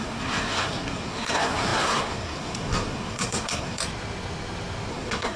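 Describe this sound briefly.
Metal serving tongs clinking against a rice-cooker pot and a bowl while simmered beef is scooped out and piled onto rice for a beef bowl.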